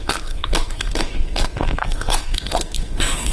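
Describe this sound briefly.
Close-miked biting and chewing of a frozen passion fruit pop on a stick: a continuous stream of small, crisp crunches of the pulp and seeds.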